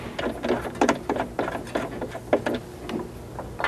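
Small irregular metal clicks and scrapes as M6 button-head bolts are turned in by hand through the tailgate table frame into its spacers, with a louder rattle near the end.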